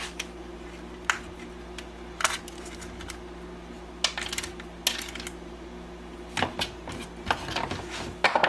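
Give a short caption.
Cordless drill-driver backing screws out of a plastic RC toy's case.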